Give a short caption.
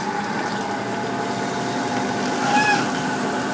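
Forklift engine running steadily.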